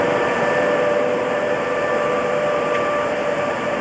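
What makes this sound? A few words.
electric locomotive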